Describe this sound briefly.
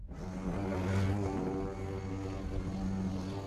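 Parkside 20V cordless lawnmower running, its electric motor and blade making a steady hum whose pitch wavers as it cuts tall, overgrown grass.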